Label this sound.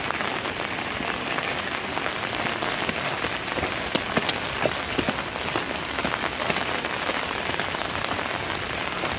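rain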